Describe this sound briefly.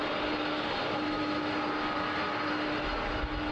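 Boeing 767-300ER's turbofan engines running at taxi power: a steady whine over a low droning tone.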